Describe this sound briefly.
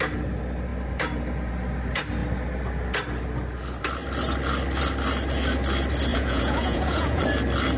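Hand-chain hoist being worked on a heavy dozer final drive part.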